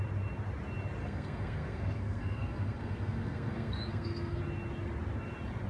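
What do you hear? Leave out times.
Steady low outdoor rumble.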